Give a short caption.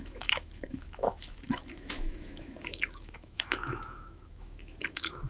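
Close-up chewing of roast chicken.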